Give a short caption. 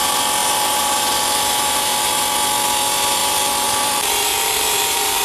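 Donatoni Jet 525 CNC bridge saw's diamond blade cutting a water-cooled stone slab: a steady grinding whine of blade on stone over the machine's running noise. The loudness jumps suddenly several times where the footage is cut between takes.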